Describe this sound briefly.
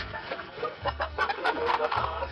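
A car's engine revs up as it approaches.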